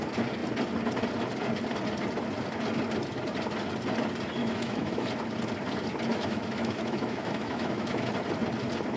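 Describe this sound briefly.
Heavy rain falling on a corrugated zinc roof: a steady, dense patter of many small ticks at an even level.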